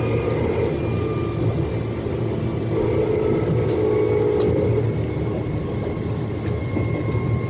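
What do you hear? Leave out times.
Tokyu 8500 series electric train running.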